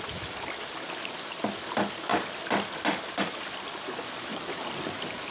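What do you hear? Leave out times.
Hammer driving nails into the wooden roof trim of a plank cabin.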